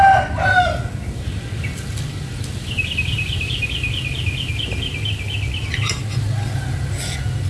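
A rooster crowing, its call ending about a second in, then a bird giving a quick run of high repeated notes, about five a second for some three seconds, over a steady low hum.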